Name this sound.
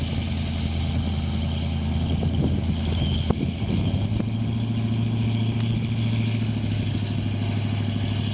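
swamp buggy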